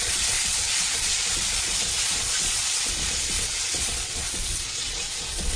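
Onion-tomato masala sizzling steadily in hot oil in a steel wok while ginger-garlic paste is stirred in, with the spatula scraping and pushing the mixture around the pan.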